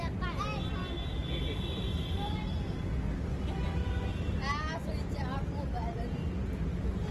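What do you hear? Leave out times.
Steady low rumble of outdoor street noise.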